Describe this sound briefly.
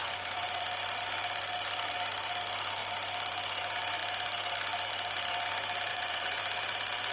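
A steady mechanical whirring drone with a low hum underneath, unchanging in level and pitch.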